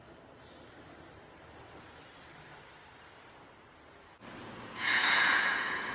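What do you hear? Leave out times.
Keikyu 600-series 'Blue Sky Train' electric train approaching with a low rumble.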